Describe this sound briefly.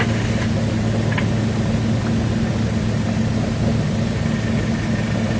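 Car engine idling with a steady low hum.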